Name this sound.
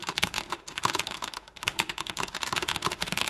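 keyboard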